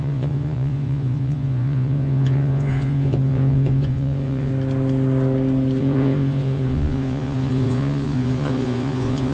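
A steady low mechanical hum with overtones, with a few faint clicks as a rubber car-door belt weatherstrip is pried off its clips with a metal pick, and one sharp click just before the end as it comes out.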